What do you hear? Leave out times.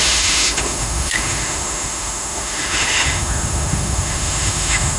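A cast with a baitcasting rod and reel.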